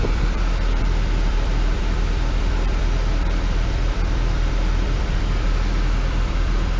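JCB Fastrac 3230 tractor's diesel engine running steadily, heard from inside the cab.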